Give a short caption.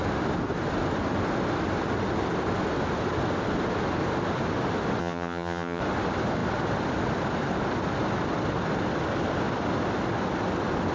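Airliner jet engines running at taxi power, a steady even rumble.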